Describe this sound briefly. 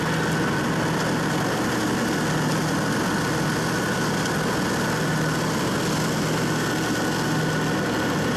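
Dixie Chopper zero-turn mower running steadily with its blades engaged, pushing and chopping up dry leaves. A constant engine drone carries a steady high whine above it, with no change in speed.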